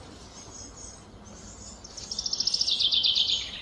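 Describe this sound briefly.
Wild birds chirping and calling over a steady low background hum.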